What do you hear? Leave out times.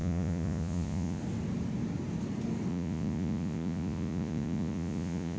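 Steady low drone of a city bus's engine and road noise, heard from inside the bus cabin while it is moving.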